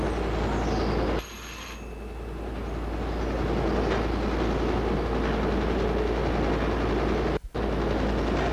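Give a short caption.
Wire nail making machine running, a dense, continuous mechanical clatter.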